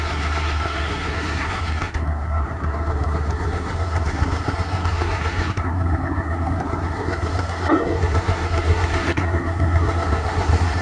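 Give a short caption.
Twin WDG-class diesel locomotives hauling a freight rake, their engines giving a steady low drone.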